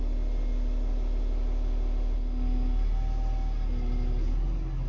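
SOCMA HNF-300 30-tonne forklift's engine running steadily under a load of about 16.5 tonnes, heard from inside its cab. A steady low drone with a whine on top that shifts pitch about halfway through.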